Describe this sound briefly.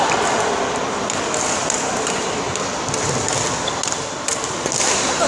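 Badminton play in a reverberant sports hall.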